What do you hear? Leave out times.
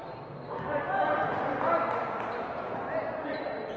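Basketball game sounds in a large hall: a ball bouncing repeatedly on the court amid a steady layer of players' and spectators' voices.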